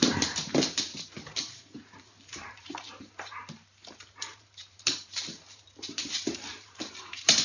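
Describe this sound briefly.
A German Shepherd playing tug-of-war with a plush toy: irregular scuffling and soft knocks of paws and body on a sofa.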